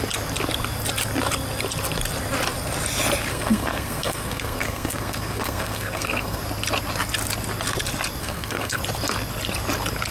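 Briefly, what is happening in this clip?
Several people chewing and eating, with many scattered small clicks and crunches from chopsticks, plates and crisp food.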